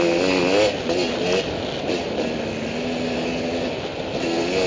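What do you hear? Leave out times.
Dirt bike engine heard from on board, its pitch rising and falling over and over as the throttle is opened and shut.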